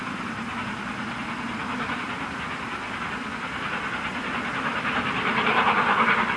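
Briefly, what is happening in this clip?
LNER V2 class three-cylinder steam locomotive working a passenger train, its exhaust chuffing steadily, with a few louder beats along the way.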